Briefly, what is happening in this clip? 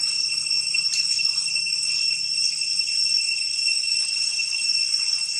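Steady high-pitched drone of insects, holding several constant tones.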